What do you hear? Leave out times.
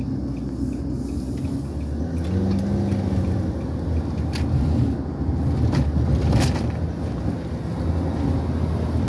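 Steady low road and engine rumble heard inside a moving car's cabin.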